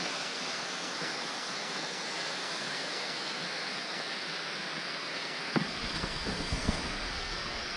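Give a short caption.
Steady, even rush of a tall waterfall plunging down a rock face into a rocky gorge.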